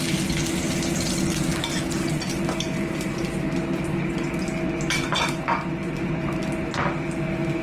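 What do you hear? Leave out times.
Hot oil sizzling in a stainless steel frying pan as fried tofu pieces are lifted out with a slotted metal spatula, over a steady low hum.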